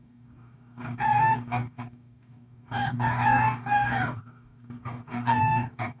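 Repeated animal calls: short pitched calls about every two seconds and one longer call with a bending, falling pitch about two and a half to three and a half seconds in, over a steady low hum.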